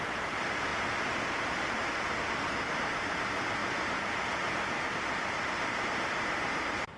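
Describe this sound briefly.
Loud, steady rushing noise with no tone in it.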